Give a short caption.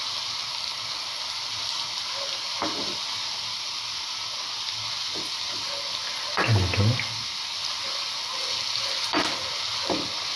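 Potato-chickpea fritters sizzling steadily in shallow hot oil in a pan.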